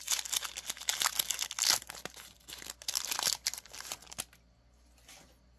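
A Pokémon booster pack's foil wrapper crinkling and tearing as it is ripped open and the cards are pulled out. The crackling rustle stops about four seconds in.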